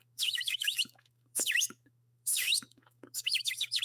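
Small bird chirping: four bursts of quick, high chirps with short silences between them.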